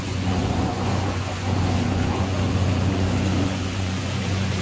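Sea-Doo GTX 230 personal watercraft running steadily at speed, its three-cylinder Rotax engine droning evenly over the rush of water from the hull and wake.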